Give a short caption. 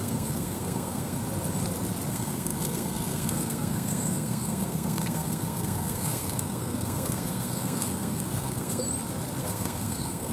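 Light pattering and rustling of fingers in wet mud, water and grass at the mouth of an eel hole in a rice paddy, over a steady faint background.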